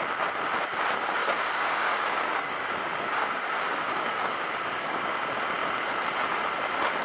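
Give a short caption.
Steady wind and road rush over a motorcycle-mounted camera's microphone as a Suzuki SV650S rides at steady speed, with a faint steady engine tone under the noise.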